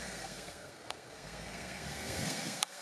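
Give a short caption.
VW T5 4Motion van working through deep snow.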